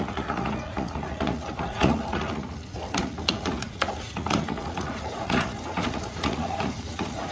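Wooden spatula scraping and knocking against a non-stick pan as thick onion and tomato masala paste is stirred while it fries, in an irregular run of clicks and scrapes.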